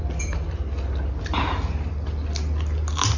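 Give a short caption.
A person chewing and eating rice and curry by hand, with wet mouth sounds and scattered crunches and clicks.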